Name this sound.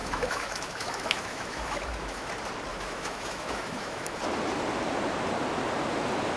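river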